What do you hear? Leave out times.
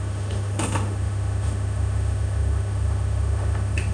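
A few short clinks and knocks of metal cookware and utensils being handled.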